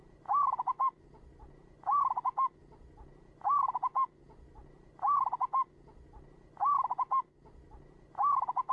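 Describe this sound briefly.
Zebra dove (perkutut) cooing.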